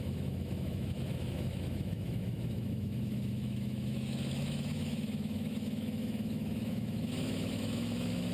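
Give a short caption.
Hobby stock race car's engine heard from inside the cockpit.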